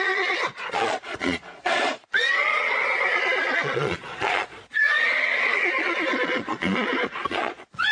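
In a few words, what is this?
horse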